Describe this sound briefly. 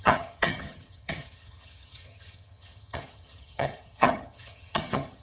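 Wooden spatula stirring and scraping a thick chili-peanut satay paste in a non-stick frying pan, over a faint steady sizzle.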